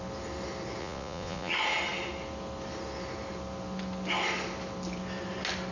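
A man's faint effort breaths while lifting dumbbells: two short, forceful exhales about two and a half seconds apart, over a low steady hum, with a light click near the end.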